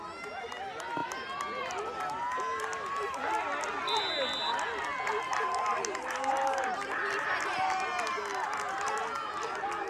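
Many overlapping voices of players and spectators talking and calling out along a football sideline, with scattered sharp claps and clacks. A short, high, steady whistle tone sounds about three and a half seconds in.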